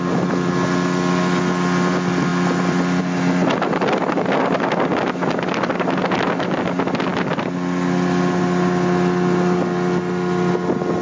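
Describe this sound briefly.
Outboard motor of a small boat running steadily at cruising speed, a constant even drone.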